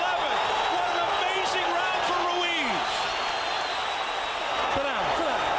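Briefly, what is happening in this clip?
Boxing arena crowd noise.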